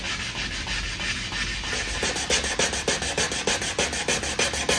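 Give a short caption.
A steel knife blade being hand-sanded with an abrasive, in rapid back-and-forth rubbing strokes.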